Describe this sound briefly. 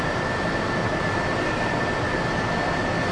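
Fuzhou Metro Line 4 B-type train standing at a platform: a steady hum with a thin high whine from its running equipment.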